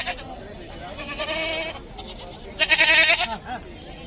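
Goats bleating: two long, quavering bleats, one about a second in and a louder one about three seconds in.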